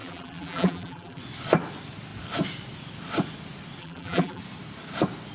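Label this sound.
cleaver chopping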